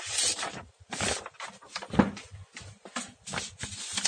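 Sheets of paper rustling and sliding as a page is moved aside and another laid in its place, a string of short swishes several times over.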